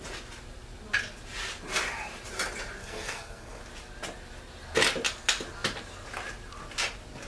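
Scattered clicks and light clattering of small tools and parts being handled at a workbench, with a loudest cluster of knocks about four and a half seconds in.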